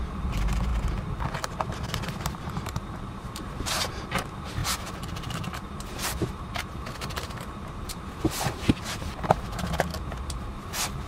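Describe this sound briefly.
Small precision screwdriver driving the screws of a MacBook Pro's aluminium bottom cover: faint, irregular small clicks and scrapes of the bit on the screw heads and of hands handling the metal case, with a few sharper clicks scattered through.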